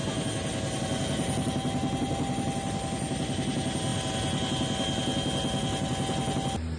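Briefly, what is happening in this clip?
Steady helicopter engine and rotor noise heard from inside the aircraft.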